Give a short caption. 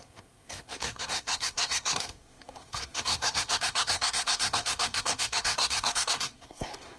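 Flat hand file rasping back and forth on a Ridgid cordless drill's plastic housing, widening the trigger-switch opening.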